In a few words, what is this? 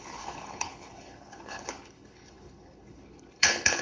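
utensils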